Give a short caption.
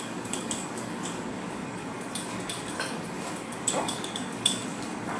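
Small clinks, taps and rustles of dishes, cutlery and foil being handled while eating at a table, over a steady background hum.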